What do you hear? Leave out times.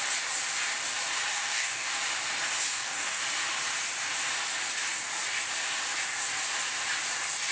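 6 kW fiber laser cutting head slicing 8 mm brass plate: a steady loud hiss of assist gas jetting through the nozzle and the cut.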